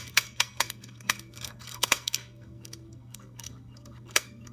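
Sharp, irregular clicks and snaps of hard plastic and metal from handling a two-part epoxy dispensing gun and fitting its mixing nozzle: several in quick succession in the first two seconds, then one more near the end.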